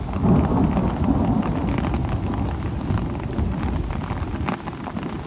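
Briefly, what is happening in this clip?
Heavy rain falling steadily.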